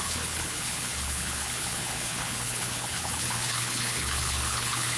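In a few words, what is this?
water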